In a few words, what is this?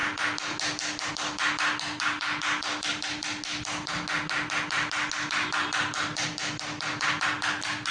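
pen on glass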